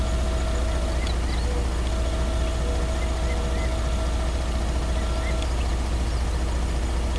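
Outdoor ambience: a steady low rumble, with a faint steady hum that cuts in and out. Over it come a handful of short, faint, high bird chirps, scattered between about one and five and a half seconds in.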